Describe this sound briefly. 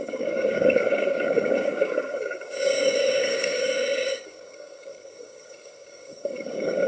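Scuba diver breathing through a regulator underwater, about five breaths. Each exhale is a rumbling burst of exhaust bubbles, and each inhale is a high hiss from the regulator.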